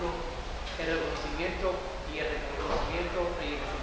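A man speaking Spanish in conversation, with a steady low hum underneath.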